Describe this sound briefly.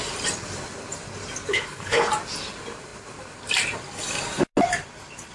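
Water being poured glass by glass into a metal pot of chicken masala for biryani, with scattered splashes and drips of water hitting the liquid.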